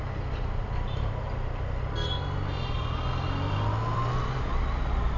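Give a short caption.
Yamaha MT-09's three-cylinder engine running at low speed in city traffic.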